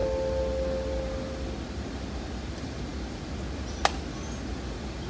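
The final held chord of the saxophones and piano fades away over about two seconds. After it there is only a low hall hum and one small sharp click.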